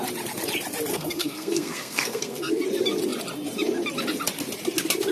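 Domestic pigeon cooing over and over, a low, wavering throaty call that repeats with hardly a break.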